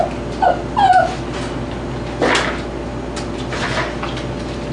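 Tibetan Terrier puppy giving three short, high whimpers in quick succession, the third the loudest. About two and a half seconds in comes a brief noisy sound, with a fainter one a second or so later.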